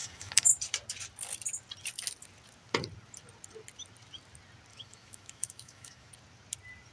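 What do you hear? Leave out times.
Small birds (dark-eyed junco, American goldfinches, sparrows) pecking through a platform feeder of mixed seed and peanuts.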